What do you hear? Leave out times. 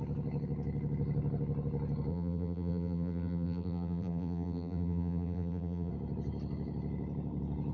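Boat engine running steadily: a constant low hum with steady overtones that does not change in speed.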